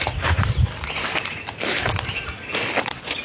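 Footsteps and rustling through low weeds and dry leaves on a slope: irregular soft steps with small crackles and knocks.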